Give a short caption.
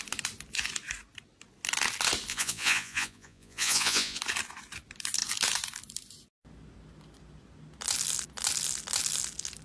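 Hands squeezing and kneading slime and clay-coated squishy toys, giving crackling and crunching sounds in short, uneven bursts, with a hardened clay shell cracking as it is crushed. The sound changes abruptly a few times.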